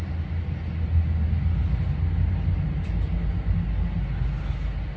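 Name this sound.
rumble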